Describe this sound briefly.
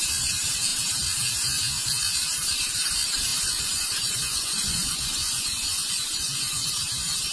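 Handheld fidget spinner whirring on its bearing: a steady, fast rattle under a constant high hiss.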